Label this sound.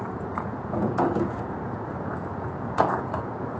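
air conditioner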